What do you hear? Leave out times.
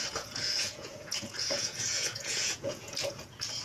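Close-up eating sounds: scattered clicks and clinks of fingers and cutlery against a large shared plate of chicken, with wet chewing and mouth smacking.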